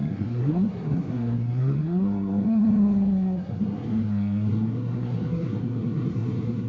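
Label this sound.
car engine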